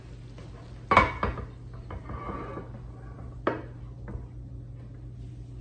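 A spatula scraping and knocking against a frying pan as meat filling is scraped out of it into a baking dish. There are a few sharp clacks, the loudest about a second in and another about three seconds in, with scraping between them.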